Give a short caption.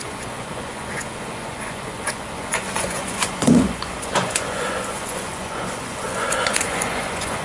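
Scattered small clicks and taps of hands handling wires and tools at a workbench.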